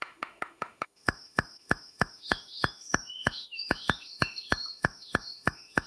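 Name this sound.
bird chirps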